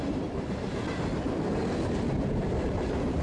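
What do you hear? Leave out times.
Cars of a long mixed freight train rolling past close by: a steady, loud rumble of steel wheels on rail, with a running clickety-clack as the wheel sets cross rail joints.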